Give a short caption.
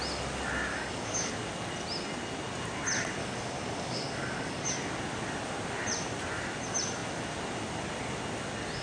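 Crows cawing.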